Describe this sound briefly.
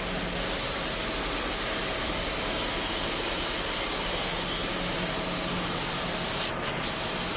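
Tissue paper production machinery running.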